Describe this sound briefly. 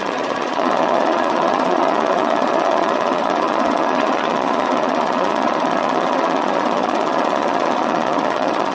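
Steady mechanical clatter of a machine running.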